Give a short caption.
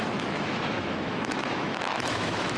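Fireworks going off in a dense, continuous barrage of bangs and crackles.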